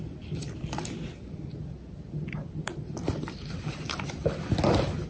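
Miniature schnauzer chewing and smacking at dog toothpaste while its teeth are brushed: scattered small clicks and wet mouth sounds, the loudest a little before the end.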